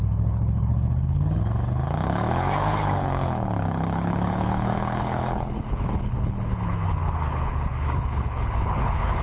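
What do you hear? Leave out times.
Mercedes SL55 AMG's supercharged 5.4-litre V8, heard right at the tailpipe with the resonators deleted, running under way and rising and falling in revs several times.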